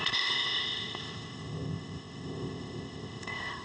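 A single sharp snap about a quarter second in, the students' heels coming together in unison on the wooden gym floor as they come to attention, ringing briefly in the hall. After it, faint room tone.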